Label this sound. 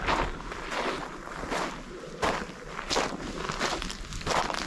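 footsteps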